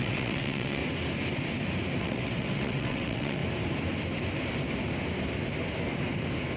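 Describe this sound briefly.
A passenger train of stainless-steel coaches runs through the station with steady rolling noise of wheels on rails.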